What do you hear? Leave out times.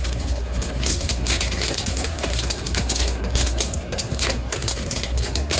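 Foil wrapper of a Match Attax trading-card pack crinkling and tearing as it is ripped open by hand: a dense, irregular run of quick crackles, over a steady low hum.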